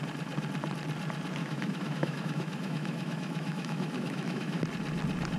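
Small outboard motor idling steadily on an aluminum fishing boat. A single sharp click comes about four and a half seconds in.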